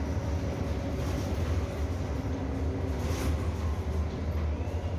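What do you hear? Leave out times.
Mercedes-Benz OM 926 LA six-cylinder inline diesel of an O-500U BlueTec 5 city bus, running steadily with a deep, even rumble and a few light knocks.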